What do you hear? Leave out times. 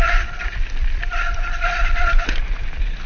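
Mountain bike rolling fast down a loose gravel and dirt track, with wind rushing over the microphone and tyres crunching on stones. A high steady tone from the bike comes and goes in short stretches throughout, with a few sharp clicks and knocks from the rough ground.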